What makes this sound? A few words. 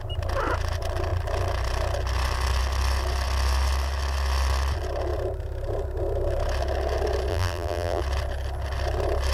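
jet ski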